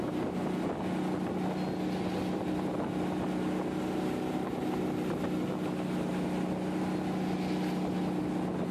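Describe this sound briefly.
Tow boat's engine running steadily at towing speed, pulling a water skier, over a constant rush of water.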